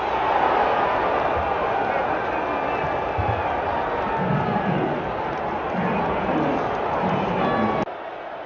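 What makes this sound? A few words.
crowd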